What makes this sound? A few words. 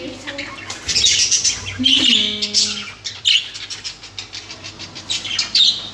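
budgerigar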